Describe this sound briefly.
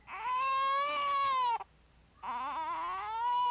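Four-week-old baby crying: two long wails.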